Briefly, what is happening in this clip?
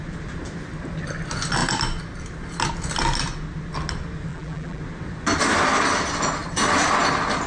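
Ice cubes being gathered and dropped into a glass of Bloody Mary mix: a series of clinks, rattles and knocks.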